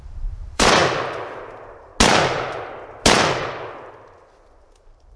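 Three shots from a Panzer AR-12 gas-operated semi-automatic 12-gauge shotgun, the first about a second in and the others about a second to a second and a half apart. Each blast rings out and fades slowly.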